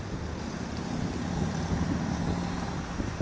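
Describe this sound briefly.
Steady distant road traffic noise.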